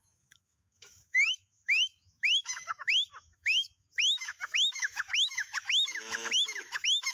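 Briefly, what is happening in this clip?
Grey francolin calling: loud, high, rising whistled notes.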